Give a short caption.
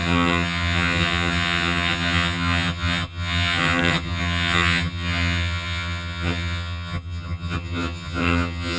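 Dirt bike engine revving up and down as it is ridden hard around a motocross track, heard from a helmet-mounted camera with wind rushing past and frequent knocks as the bike hits ruts and bumps.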